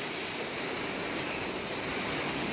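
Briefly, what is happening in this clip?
New York City subway train running on the tracks through the station: a steady loud rumble of steel wheels on the rails, with clacking over rail joints and some wheel squeal.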